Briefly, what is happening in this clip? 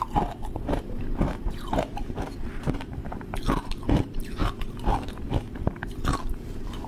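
Crushed matcha-flavoured ice being bitten and chewed close to a lapel microphone: a continuous run of crunches and cracks as each spoonful is broken up in the mouth.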